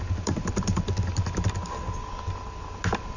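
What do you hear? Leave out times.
Typing on a computer keyboard.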